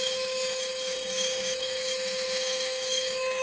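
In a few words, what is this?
mini lathe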